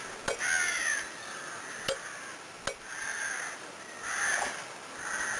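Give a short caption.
Crows cawing over and over, calls overlapping almost without a break. About ten sharp clicks or snaps, louder than the calls, are scattered through.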